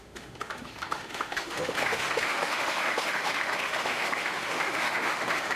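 A large seated audience applauding: scattered claps build into full, steady applause about one and a half seconds in.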